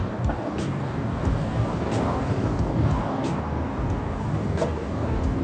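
City street traffic: cars driving past with a steady low rumble of engines and tyres on the road.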